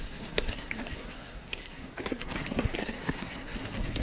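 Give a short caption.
Motobecane hardtail mountain bike rolling down a leaf-covered dirt trail: knobby tyres crunching over leaves, dirt and small rocks, with frequent clicks and rattles from the bike and a low rumble of wind on the microphone.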